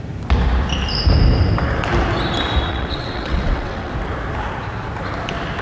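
Table tennis rally: the ball clicking off rackets and table several times, irregularly spaced, with a few short high squeaks, likely shoes on the sports-hall floor, in an echoing hall.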